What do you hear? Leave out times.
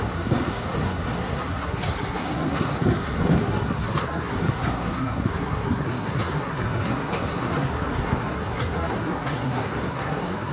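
A train running past: a steady rumble of wheels on rail with a few light clicks.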